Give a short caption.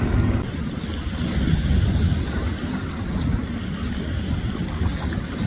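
Wind buffeting the microphone in an uneven low rumble, with the engine drone of two distant jet skis running at speed faint underneath.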